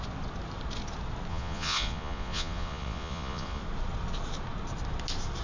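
Adhesive tape being handled and applied: a few short sharp snaps over a low steady room hum, the loudest about one and a half seconds in and another sharp one near the end.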